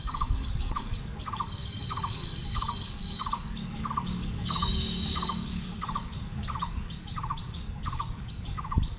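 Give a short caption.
Birds chirping and calling.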